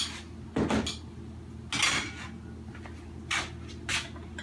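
Metal kitchen utensils clattering: tongs and a metal server knocking and scraping against an enamel stockpot, a cornbread pan and a ceramic serving bowl. There are about six short clatters, the loudest about two seconds in.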